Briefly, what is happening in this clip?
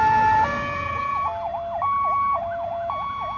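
Fire engine sirens passing.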